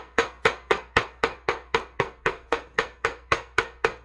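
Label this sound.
hammer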